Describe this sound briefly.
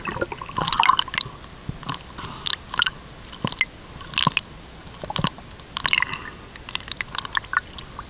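Water moving around a submerged camera, heard through its waterproof housing.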